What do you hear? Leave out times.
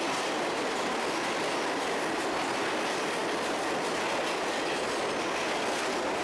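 Vintage New York City subway cars of the R12, R14, R15 and R33 classes running through an underground station without stopping: a steady, loud noise of steel wheels on the rails that echoes off the station walls.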